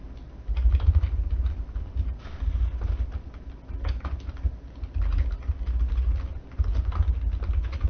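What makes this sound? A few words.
computer keyboard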